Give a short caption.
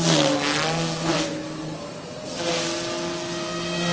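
OXY 2 Pro 215 electric RC helicopter in flight: its main rotor blades and brushless motor hum at a high head speed, with swelling whooshes and a pitch that dips and rises as it manoeuvres.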